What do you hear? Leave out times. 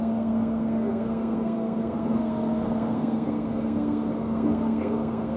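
Rotating airplane tower ride running, its machinery giving a steady hum at one constant pitch.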